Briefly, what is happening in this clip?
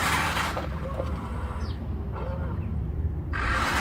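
Small electric drive motor of a Huina RC wheel loader whining in short spurts as the toy drives and turns.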